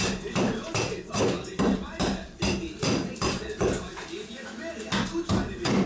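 Rapid blows of a hand tool against a wooden floor beam, about two to three strikes a second with a brief pause past the middle, chipping away the beam's damaged outer wood.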